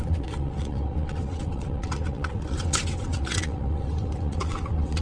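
Light clicks and rustles of a makeup blush palette and its packaging being opened and handled, over a steady low rumble of a car interior.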